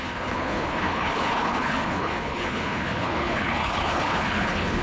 Jilin Rd., Taitung City - on the Road
Traffic Sound, Aircraft flying through, The weather is very hot
Zoom H2n MS +XY